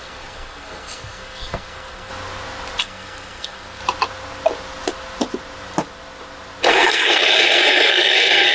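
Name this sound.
blender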